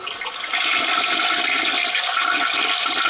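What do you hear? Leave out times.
Toilet flushing.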